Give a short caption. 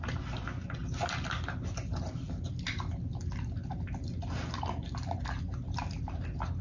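English bull terrier eating from a steel bowl, chewing and crunching dry kibble mixed with chunks of beef liver in irregular, rapid bites.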